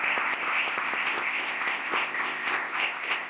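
Audience in a lecture hall applauding steadily, many hands clapping at once.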